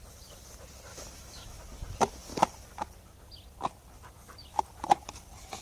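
An adult Australian Shepherd and a puppy playing: panting, with about seven short, sharp sounds in the second half.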